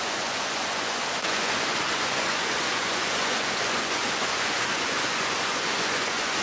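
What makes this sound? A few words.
waterfall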